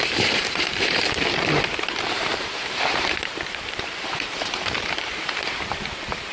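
Rustling of a rain jacket and a wet hat being handled and pulled on, with scattered sharp ticks through it.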